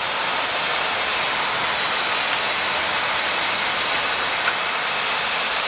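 Steady rushing noise of air over the flight deck of a Boeing 787-9 on approach, with two faint ticks partway through.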